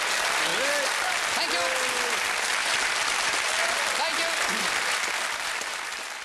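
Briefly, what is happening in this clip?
Studio audience applauding, with a few voices calling out over the clapping.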